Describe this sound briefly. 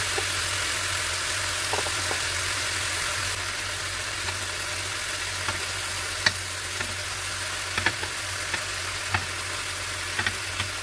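Marinated prawns sizzling faintly in a grill pan.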